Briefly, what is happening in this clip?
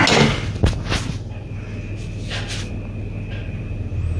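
Handling noise from a mirrorless camera being moved and turned around on a wooden table: rustles and knocks.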